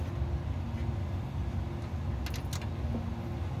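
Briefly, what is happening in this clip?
Forklift's spark-ignition engine running steadily at idle, a low even hum.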